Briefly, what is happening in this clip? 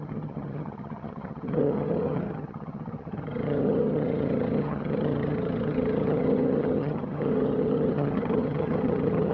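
KTM enduro motorcycle engine running under throttle on a rough, muddy track, heard from the bike with rushing wind and rattling.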